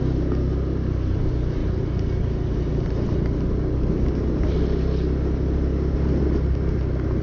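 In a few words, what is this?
motorcycle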